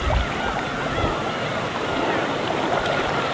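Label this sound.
waves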